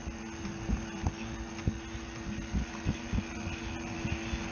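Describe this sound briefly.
Battery-powered Lego Duplo toy train running along plastic track: a steady motor hum with a constant rattle of irregular clicks and knocks from the wheels and cars over the track.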